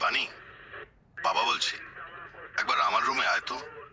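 Speech only: three short phrases of Bengali radio-drama dialogue.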